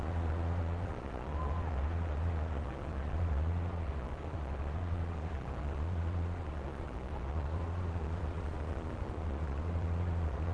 Hot weather, In the beach, Sound of the waves, There are boats on the distant sea
Zoom H6 MS+ Rode NT4